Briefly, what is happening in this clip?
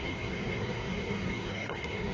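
Propane camp stove burner hissing steadily under a saucepan, with an even high whine.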